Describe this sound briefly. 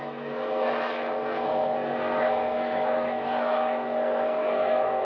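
750-horsepower race boat's engine running hard across open water, with the hiss of its hull spray.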